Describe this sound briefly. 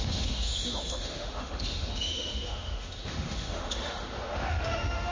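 Basketball bouncing on a hardwood gym floor.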